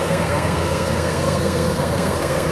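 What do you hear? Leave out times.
Kubota DC-105X combine harvester's diesel engine running steadily under load while it cuts and threshes rice.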